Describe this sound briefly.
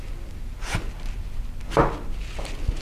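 Irregular soft taps and rustles of a crumpled rag dabbed onto damp watercolour paper to lift paint.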